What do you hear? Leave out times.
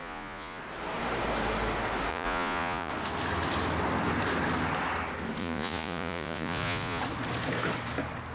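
Road traffic passing, swelling and fading, with scattered sharp knocks and clatters from a hand cart and from crushed ice in a cooler as bagged chickens are lifted out.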